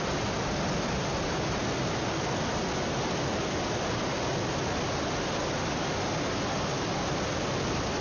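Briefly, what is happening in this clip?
Sutherland Falls and its whitewater rapids.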